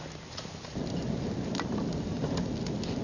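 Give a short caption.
Freshly lit hardwood campfire crackling, with a few sharp pops.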